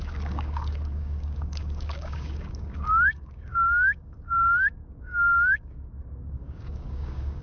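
Four loud whistled notes, a little under a second apart, each held briefly and then sliding up in pitch at its end, over a steady low rumble.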